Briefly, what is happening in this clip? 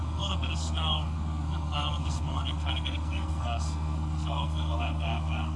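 Car engine running at a steady cruise with road noise, heard from inside the bare cabin of a roll-caged race car.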